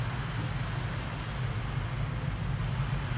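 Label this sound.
ambient rumble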